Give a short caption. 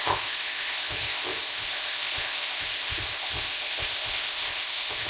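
Oyster mushrooms and garlic sizzling in margarine in a frying pan while a wooden spatula stirs them, tapping and scraping against the pan.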